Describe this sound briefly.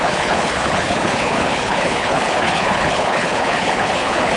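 Coaches of the Rajdhani Express passing at speed close by: a loud, steady rush of wheels on rail with a fast, even clickety-clack.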